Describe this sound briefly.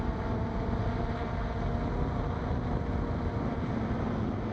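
Multirotor drone's electric motors and propellers whining steadily, heard through the onboard camera's microphone.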